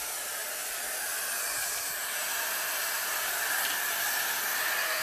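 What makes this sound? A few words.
compressed air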